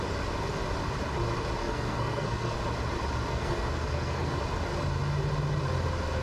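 Steady rushing of a small waterfall pouring into a stream's plunge pool.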